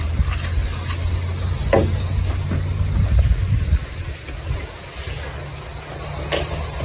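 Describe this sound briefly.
Low steady outdoor rumble.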